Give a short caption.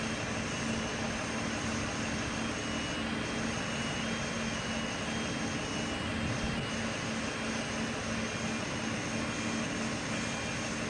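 Diesel multiple-unit passenger train standing with its underfloor diesel engines idling, a steady hum with no change in speed.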